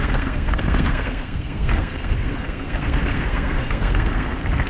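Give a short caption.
Mountain bike ride noise: a steady rush of wind on the camera microphone mixed with tyre and frame noise.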